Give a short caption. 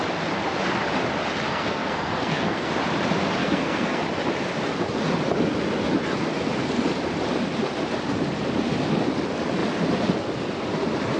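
Water rushing along a sailboat's hull under way, with wind buffeting the microphone and a low steady hum beneath from the boat's engine while motor sailing.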